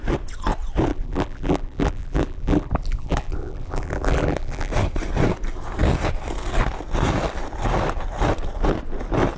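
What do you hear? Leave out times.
Close-miked crunching and chewing of ice coated in passion fruit pulp: rapid, irregular crackling bites that go on without a break.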